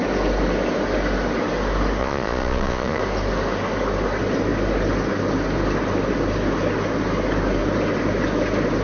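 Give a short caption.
Steady whir and bubbling of aquarium air pumps and filters, over a low, even hum.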